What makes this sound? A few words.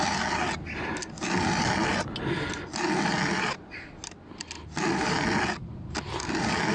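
chainsaw file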